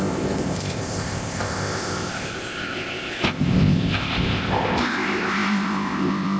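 Armoured military vehicle engines running: a tracked tank's engine while it drives, one sharp bang a little before halfway, then a steady engine drone from a wheeled armoured vehicle.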